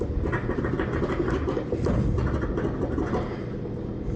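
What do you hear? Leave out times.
A large metal coin scraping the scratch-off coating from a paper lottery ticket, in irregular runs of short strokes with small clicks.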